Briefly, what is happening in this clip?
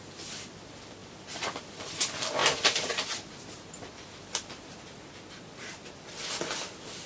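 Paper and card rustling and scraping as vinyl records, their paper inner sleeves and an LP cover are handled, in a few short bouts with a sharp click or two between.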